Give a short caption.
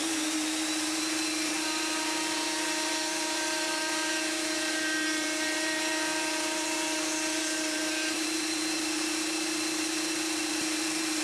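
Table-mounted wood router switched on, spinning up to a steady high whine, and running while the edge of a wooden board is routed to a bevel, with two stretches of cutting.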